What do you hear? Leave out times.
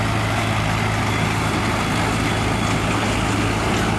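International 1256 tractor engine running steadily at working speed, driving a New Holland 790 forage harvester as its hay pickup feeds cut hay into the chopper.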